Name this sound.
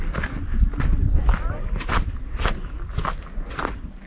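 footsteps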